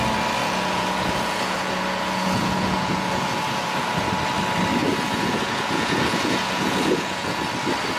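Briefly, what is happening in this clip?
Machinery of a concrete wall pour: a concrete pump truck's engine and a backpack concrete vibrator's small gasoline engine running steadily, a constant drone with a steady whine, with irregular low thuds as concrete is pumped into the aluminium wall forms.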